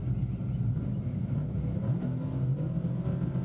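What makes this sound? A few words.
race car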